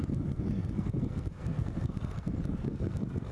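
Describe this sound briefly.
Wind buffeting the camera microphone on a moving motorcycle, with the Bajaj Platino 100's small single-cylinder four-stroke engine running steadily underneath as it rolls downhill.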